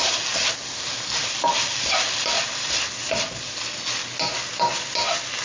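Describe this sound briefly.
Fried rice sizzling in a hot pan as it is stirred and tossed.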